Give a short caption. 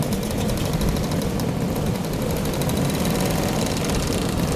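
A large pack of scooters, classic two-stroke Vespas and Lambrettas among them, idling and revving together in a dense, continuous din of many overlapping engines.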